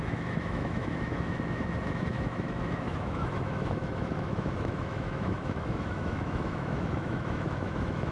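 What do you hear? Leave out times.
Cruiser motorcycle engine running steadily at cruising speed, with constant wind and road noise.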